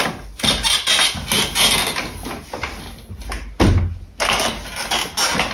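Manual wheelchair being turned back and forth on a tiled floor in a tight doorway: soft irregular clicks and rattles from the wheels and frame, with a dull knock about four seconds in.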